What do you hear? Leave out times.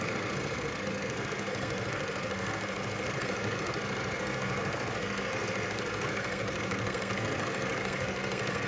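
ZSK multi-needle commercial embroidery machine running steadily as it stitches a design into fabric.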